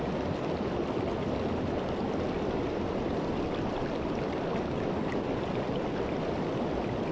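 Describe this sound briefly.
Shallow river running over rocks: a steady rush of water, fuller in the low and middle range than hissing.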